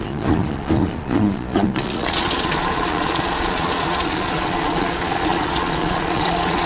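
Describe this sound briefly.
Fisher & Paykel Washsmart top-load washer.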